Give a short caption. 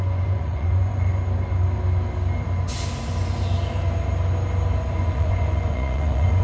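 VIA Rail F40PH-2 diesel locomotive pulling a passenger train, its engine rumbling steadily and growing louder as it approaches.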